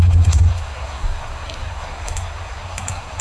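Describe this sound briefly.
Scattered sharp clicks from a computer mouse and keyboard as the charting software is operated.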